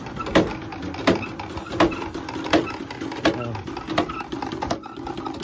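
Feed-bin auger running empty, a steady hum with a sharp knock about every three quarters of a second. The sound is the sign that no feed is dropping from the bin into the auger.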